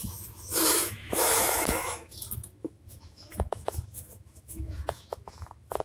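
Two short bursts of rustling as a hand rubs over a cat's fur and the blanket under it, the second ending in a sharp click, then faint scattered ticks and clicks.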